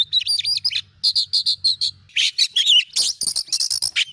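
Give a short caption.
Oriental magpie-robin singing continuously and loudly: a fast, ever-changing run of clear whistled sweeps, trills and short scratchy, clicking notes with only brief pauses.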